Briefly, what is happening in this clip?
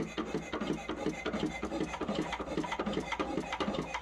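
1905 Domestic side-shaft hit-and-miss engine running: an even, rapid mechanical clatter from its gearing and valve gear.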